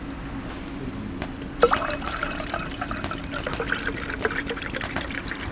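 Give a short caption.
Liquid pouring and trickling over a low steady hum.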